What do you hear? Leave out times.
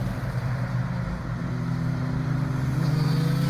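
Motorcycles riding one after another through a hairpin bend, their engines rising in pitch as they accelerate out of the corner and falling as they back off.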